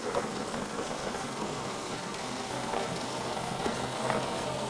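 Narrow-gauge steam locomotive working, a steady rushing noise with a low hum and a few faint, irregular knocks.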